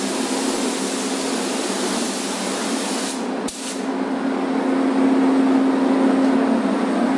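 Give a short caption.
Gravity-feed paint spray gun hissing with compressed air as it sprays paint, over a steady low hum. The hiss breaks off briefly a few times between passes.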